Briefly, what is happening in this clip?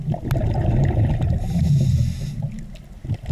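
Scuba diver's breathing, recorded underwater.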